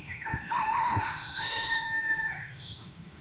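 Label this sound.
rooster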